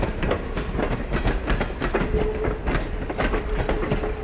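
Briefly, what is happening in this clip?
Wheels of Strasburg Rail Road heritage passenger coaches rolling past, clicking and clunking irregularly over rail joints and switches.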